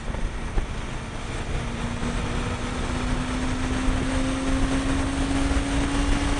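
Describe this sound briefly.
Motorcycle engine at motorway speed under a heavy rush of wind.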